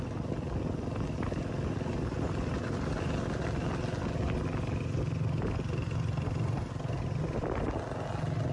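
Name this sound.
motorcycle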